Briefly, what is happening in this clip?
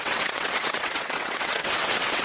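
Kick scooter rolling along a path.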